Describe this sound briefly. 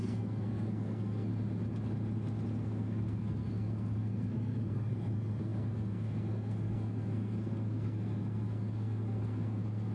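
Cabin noise inside a Boeing 767-300 airliner taxiing: a steady low hum from the engines at taxi power, with a few faint ticks.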